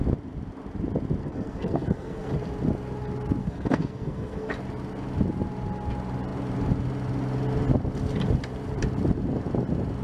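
Bobcat E32 mini excavator's diesel engine running steadily under load as its bucket pushes and drags dirt, with a few sharp knocks scattered through.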